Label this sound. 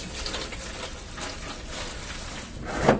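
liquid pouring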